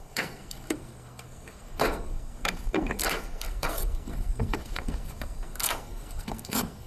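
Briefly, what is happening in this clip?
Irregular knocks and clunks of wooden furring strips being handled, shifted and set down on a roof, about a dozen sharp hits scattered through the stretch.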